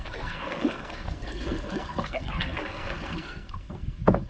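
Double-bladed kayak paddle dipping into the water with each stroke, splashing and dripping, with wind on the microphone. A louder thump stands out near the end.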